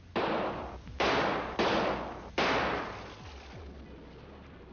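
Four gunshots in uneven succession over a little over two seconds, each a sharp crack trailing off, the last one fading longest.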